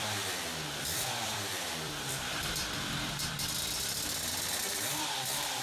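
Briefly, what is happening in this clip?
Vintage Vespa's two-stroke engine through an aftermarket Rain Attack exhaust, blipped in quick clusters of revs that fall back each time, with steady idling between.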